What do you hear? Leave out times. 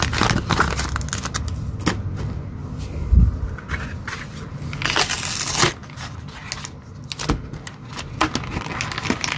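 Pokémon card packaging being torn open by hand: a clear plastic blister shell crinkling and wrappers ripping.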